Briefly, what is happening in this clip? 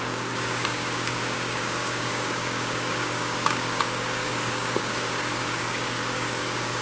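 Steady hum and hiss of a shop fan running, with a few light clicks of small carburetor parts being handled.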